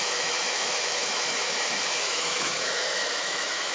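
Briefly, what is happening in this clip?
Handheld hair dryer running steadily, blowing air into an open plastic toolbox of wet tools: a rush of air with a steady motor whine. A few faint clicks come through now and then.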